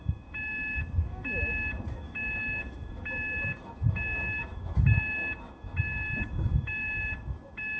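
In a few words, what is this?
level crossing alarm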